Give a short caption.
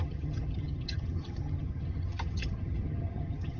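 Eating a salad with croutons inside a car: scattered short crunches and clicks over a steady low rumble from the car.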